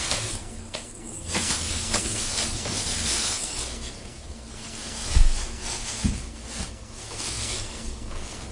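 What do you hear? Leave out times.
Thin plastic produce and grocery bags rustling and crinkling as groceries are handled and laid out.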